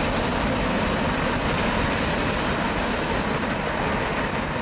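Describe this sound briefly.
Wheels of a long intermodal freight train rolling on the rails as its last cars pass and move away.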